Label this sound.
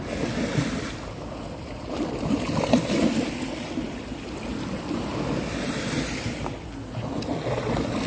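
sea waves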